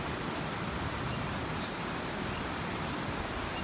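Steady rush of river water running over stones, with wind rumbling on the microphone.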